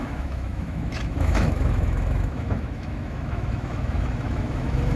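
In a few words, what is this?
tractor engine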